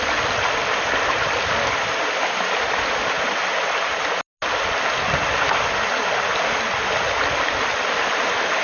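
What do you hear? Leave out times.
River water rushing steadily over a shallow rapid.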